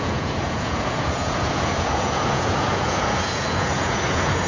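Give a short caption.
Freight train rolling past on the rails: a steady dense rumble and rattle of steel wheels.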